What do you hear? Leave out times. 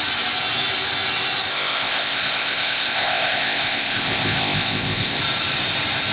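Log band sawmill sawing a large pine log: the band blade cuts as the carriage feeds the log through, with the sawdust extraction blower running. It makes a loud, steady, hissing whir with no breaks.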